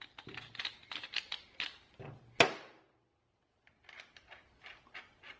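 Irregular small metal clicks and taps as a MIG welding gun's nozzle and contact tip are handled and worked on by hand, with one sharp, louder clack a little before halfway. After a short pause the softer clicking resumes.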